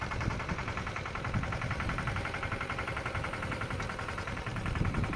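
Pasquali 946 two-wheel tractor's single-cylinder, air-cooled Lombardini LDA96 diesel running steadily as the tractor works the soil, with a fast, even beat.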